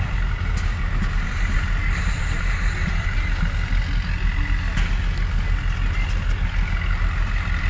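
Farm tractor engine running steadily, a low rumble.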